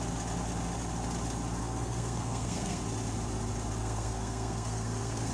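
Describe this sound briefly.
Wheat thresher running steadily, powered by a Belarus 510 diesel tractor, with a continuous engine-and-machinery hum.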